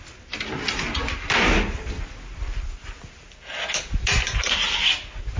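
A louvered bifold door being pushed open with a rattle, then sharp knocks and a heavy thump as a hand strikes a toilet tank lid and the floor. The loudest knock comes about a second in, a quick cluster of clicks around four seconds, and the deepest thump near the end.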